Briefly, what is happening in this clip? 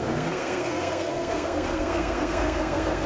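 Lifted mud-truck engines.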